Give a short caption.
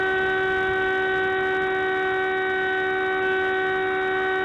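Radio-controlled model plane's motor and propeller, recorded from a camera on board.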